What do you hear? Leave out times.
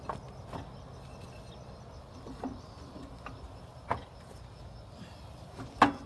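Handling noises at a wooden table: scattered knocks and clatters as things are moved and set down, among them a melon being placed on a plate.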